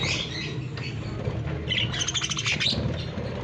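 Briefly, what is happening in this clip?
A flock of budgerigars chirping and chattering in short, overlapping high calls, with a few louder squawks.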